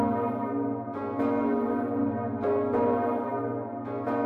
Archive recording of the two beautiful bells of the Amiens cathedral. Recorded into the tower, with an small Edirol R07. It's quite old. The bells are 4,5 and 3,6 tons.
11 April 2011, 11:00